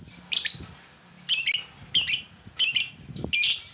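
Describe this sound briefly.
Lovebird chattering.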